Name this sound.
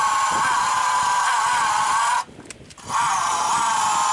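drill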